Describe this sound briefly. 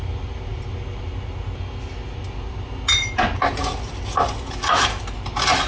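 Kitchen clatter at the stove.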